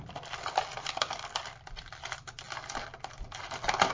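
Hard plastic action-figure parts and packaging being handled: an irregular run of light clicks and rustles, a little louder near the end.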